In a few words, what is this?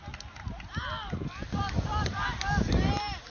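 whistle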